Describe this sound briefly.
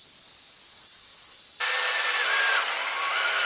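Electric hand drill boring a pilot hole, to be tapped M6, into the metal body of a milling machine.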